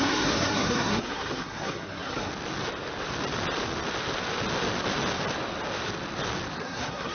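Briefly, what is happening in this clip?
Model plane's electric motor spinning up with a steeply rising whine, held at a steady high pitch.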